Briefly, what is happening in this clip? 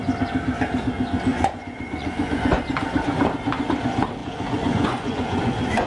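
Hankai Tramway 700-series tram running over street track and points, its wheels clicking over rail joints.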